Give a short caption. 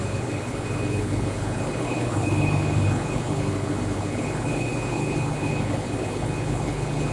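2015 Windsor Versamatic VS18 commercial upright vacuum running steadily while pushed back and forth over carpet.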